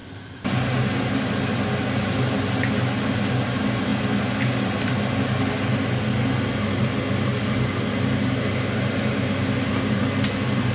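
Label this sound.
kitchen fan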